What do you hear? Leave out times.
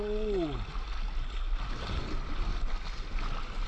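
Sea water washing and splashing around a board on the waves, with wind rumbling on the microphone.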